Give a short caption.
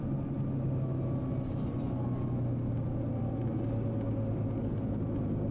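Running sound inside a Mitsubishi Fuso Aero Midi MK bus: its 6M61 diesel engine pulls under load through the manual gears, its note stepping and rising.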